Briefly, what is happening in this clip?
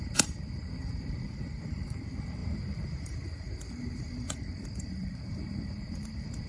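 Steady outdoor ambience: a continuous thin, high drone over low rushing noise, with scattered faint clicks. A single sharp click comes just after it begins.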